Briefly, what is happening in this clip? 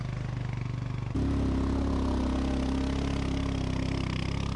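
Quad bike (ATV) engine running while being ridden, its revs rising and falling, with a few abrupt breaks where the sound jumps.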